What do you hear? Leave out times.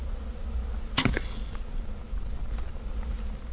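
A bow shot.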